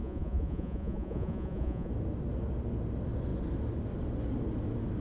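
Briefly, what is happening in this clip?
Freight train running steadily on the rails, heard from aboard one of its cars.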